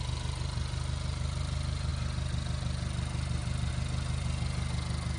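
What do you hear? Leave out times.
Honda Accord 2.0T's turbocharged four-cylinder engine idling steadily.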